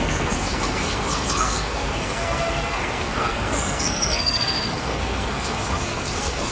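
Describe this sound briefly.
Birds calling over a steady background hiss.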